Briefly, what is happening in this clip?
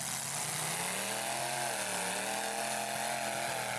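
Lifted home-built mud truck's engine revving hard through open exhaust stacks, its pitch rising and falling as the tires churn through the mud pit.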